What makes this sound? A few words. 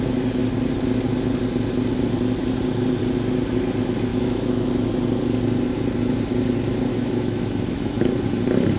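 motorcycle engine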